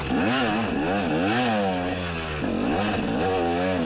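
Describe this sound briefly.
KTM SX250 two-stroke dirt bike engine, heard from on board, revving up and down over and over as the throttle is worked on a rough trail.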